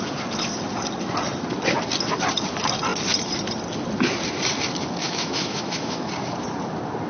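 Two dogs, one a Bernese mountain dog, scuffling and trotting through dry fallen leaves: crackly rustling and paw footfalls, busiest in the first five seconds and quieter after.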